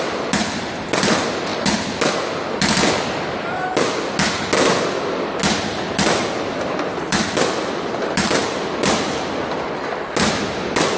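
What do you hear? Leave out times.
New Year's Eve fireworks going off without pause.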